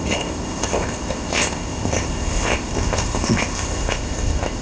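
Close-miked chewing of a mouthful of soft chocolate-topped waffle with kiwi: a run of small irregular mouth clicks and smacks, with one sharper click about one and a half seconds in.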